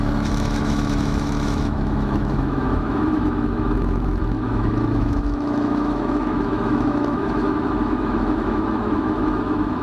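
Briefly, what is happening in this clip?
Datsun 510 race car's four-cylinder engine running hard at racing speed, heard from inside the stripped cabin, its pitch stepping up and down several times as the driver works through the gears and throttle.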